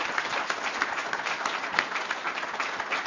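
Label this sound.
audience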